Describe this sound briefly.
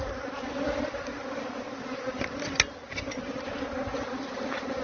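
Steady buzzing hum of a large colony of Italian honeybees swarming over an opened hive box. A few sharp clicks and crackles break through.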